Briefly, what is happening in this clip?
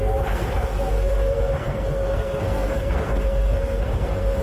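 Passenger ferry's engines running with a steady drone while under way, with wind buffeting the microphone on the open deck.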